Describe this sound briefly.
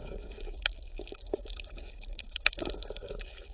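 Water bubbling and gurgling, like an underwater ambience, with a steady low rumble and many scattered small pops and clicks.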